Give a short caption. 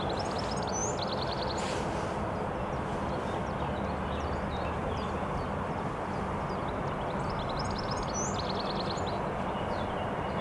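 Distant Boeing 767-300 jet engines making a steady broad hum as the airliner rolls on the runway.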